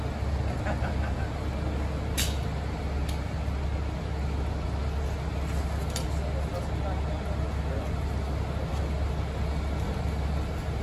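Fire trucks' diesel engines running steadily, a low drone, while the aerial ladder is in use. A few sharp clicks come through about two and a half seconds in.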